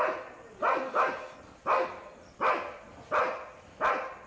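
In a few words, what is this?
dog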